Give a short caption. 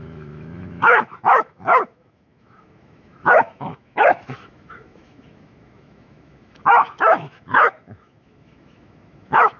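Bakarwal puppy barking in quick groups of two or three, about a dozen barks in all.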